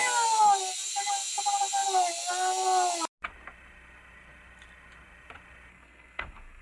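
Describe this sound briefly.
Dremel rotary tool with a cutting wheel whining as it cuts into the plastic dashboard.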